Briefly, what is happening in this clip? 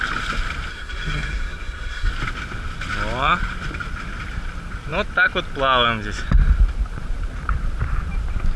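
Pedal catamaran being pedalled across choppy sea: water washing against the hulls, with a steady high whine underneath.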